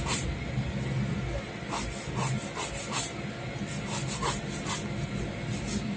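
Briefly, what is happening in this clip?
Pen drawing on paper: short scratching strokes in quick clusters as lines are sketched, with light ticks of the tip between them.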